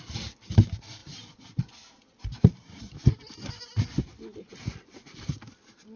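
Irregular knocks and thumps from white foam cool boxes being handled, lids lifted and set down, about ten dull hits in all. A goat bleats in the background.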